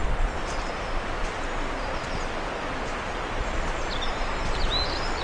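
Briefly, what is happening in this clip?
Countryside ambience.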